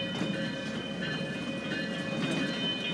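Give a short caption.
Train horn sounding the grade-crossing signal: two long blasts, a short one and a final long one. Under it, the steady rumble of the train running on the rails.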